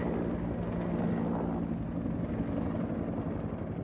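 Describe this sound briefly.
Firefighting helicopter hovering low over a lake, a steady loud rotor and turbine sound, with its rotor wash whipping spray off the water.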